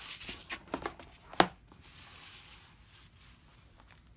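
Handling of a quilted fabric panel backed with adding-machine tape paper as it is lifted and moved on a cutting mat: a few light knocks and paper-and-fabric rustles, with one sharp clack about one and a half seconds in, then quieter.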